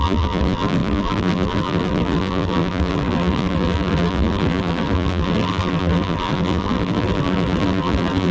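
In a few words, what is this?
fireworks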